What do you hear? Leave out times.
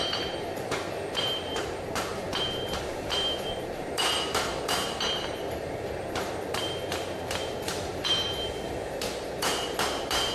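Hand hammer striking a red-hot 1095 high-carbon steel knife blank on an anvil, forging the blade's tip.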